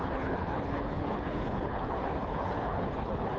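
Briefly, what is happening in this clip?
Motorcycle engine accelerating.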